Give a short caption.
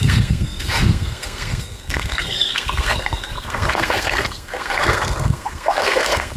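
Footsteps rustling through dry grass and brush.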